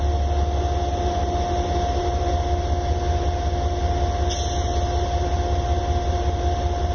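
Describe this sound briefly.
Amtrak passenger train rolling through a grade crossing, a steady low rumble.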